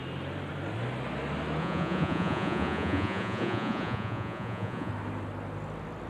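Street traffic with cars driving past close by, one car's engine rising in pitch as it accelerates and then running steadily.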